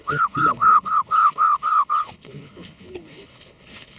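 A person whistling a quick run of about eight short, rise-and-fall notes, about four a second, as a call to a dog.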